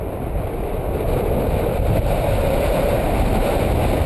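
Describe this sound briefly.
Airflow of a paraglider in flight rushing over the microphone.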